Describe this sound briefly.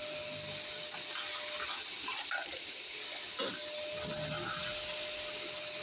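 Vacuum cleaner running steadily, housed in a bench cabinet and drawing brass trimmings through a hose from a motor-driven case trimmer on a progressive reloading press. Scattered knocks and clicks come from the press being worked.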